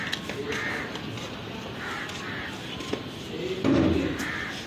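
Crows cawing several times, with one much louder, closer caw about four seconds in.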